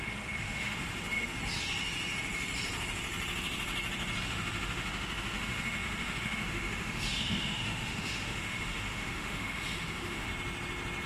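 Automatic three-cavity PET bottle blow moulding machine running: a steady mechanical din with a constant thin high whine. Every few seconds there are short, sharp hisses of air.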